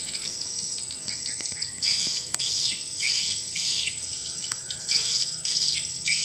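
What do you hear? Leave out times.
A dense chorus of insects: a steady high-pitched whine with faster pulsing trills beneath it.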